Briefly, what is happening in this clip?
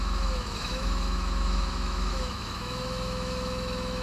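Homemade backhoe excavator's small engine running steadily while its hydraulics work the boom and bucket.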